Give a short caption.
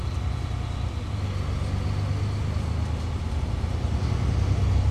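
A VDL Citea SLE-120 city bus's DAF PR183S six-cylinder diesel engine pulling under load, heard from inside the passenger cabin as a low drone.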